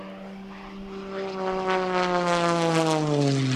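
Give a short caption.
Single-engine aerobatic propeller plane making a low pass.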